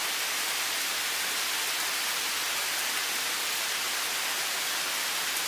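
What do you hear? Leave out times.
Heavy rain falling in a forest, a steady even hiss with a few single louder drops landing now and then.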